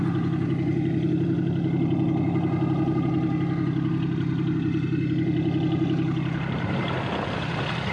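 Boat engine running steadily at idle, with a low even hum; its note thins and changes about seven seconds in.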